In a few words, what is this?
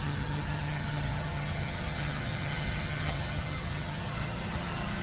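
lawn mower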